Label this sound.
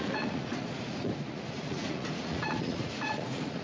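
barcode scanner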